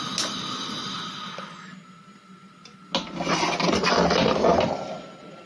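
A few sharp clicks about a third of a second apart, then a couple of seconds of metal scraping and rattling as a frying pan is set down and slid onto the cast-iron grate of a gas stove.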